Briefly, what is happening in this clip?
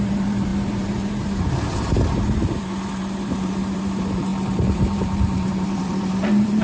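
Case 580G backhoe loader's diesel engine running steadily while the backhoe arm is worked down and back up, with a few sharp clunks from the arm.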